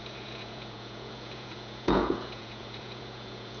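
A single sharp knock about halfway through, over a low steady hum.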